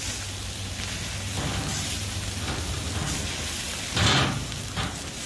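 Sausages, ribs and pork sizzling on a charcoal grill grate as a steady hiss, with one brief loud thump about three and a half seconds in.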